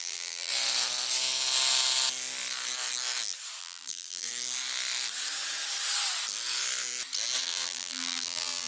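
Corded electric jackhammer fitted with a homemade shovel blade, chopping into the soil and roots around a young tree. It runs in several bursts, its motor pitch sagging as the trigger is let go and rising again as it restarts, and it winds down and stops about a second before the end.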